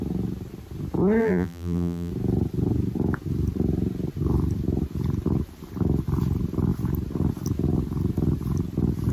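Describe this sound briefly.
A domestic tabby cat purring steadily and faintly while being stroked.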